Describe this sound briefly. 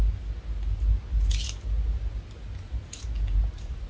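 Slime squeezed out of a plastic piping bag, giving scattered short crackling squelches.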